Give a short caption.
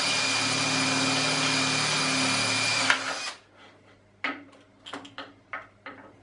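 Handheld electric drill boring tapping-size holes into the RF30 mill drill's head casting.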